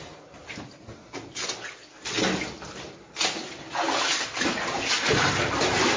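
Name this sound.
water splashing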